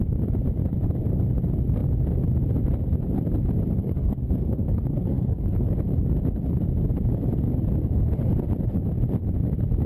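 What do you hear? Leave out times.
Indian V-twin motorcycle cruising steadily at highway speed, heard from the handlebar as a loud, even rush of wind on the microphone mixed with the engine's low drone.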